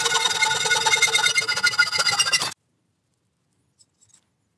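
Hacksaw cutting through a metal T-track held in a vise: fast rasping strokes with a high ringing from the metal, which stops abruptly about two and a half seconds in. After it come a few faint, brief scratches of a small brush against wood.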